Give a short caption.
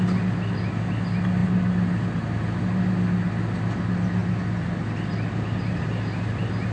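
Steady low hum of an idling engine, with faint short high chirps over it.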